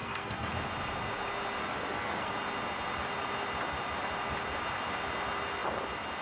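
Steady flight-deck noise of a Boeing 767-300ER at about the moment of landing: airflow and engine sound with a steady whine and a few faint clicks.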